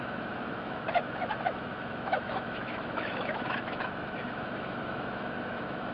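Steady background hiss with a short run of faint squeaks and clicks in the middle.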